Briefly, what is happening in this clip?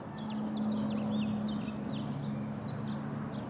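Small birds chirping, many short quick calls one after another over steady outdoor background noise.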